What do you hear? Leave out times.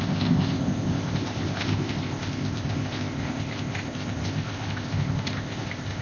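Model passenger train rolling past on layout track: a steady low hum with faint, scattered light clicks.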